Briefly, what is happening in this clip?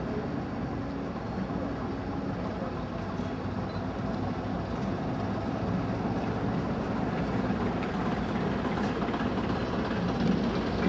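Diesel engines of vintage AEC buses running as they pull round a mini-roundabout and pass one after another, first single-deckers.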